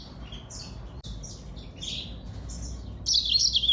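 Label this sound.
canary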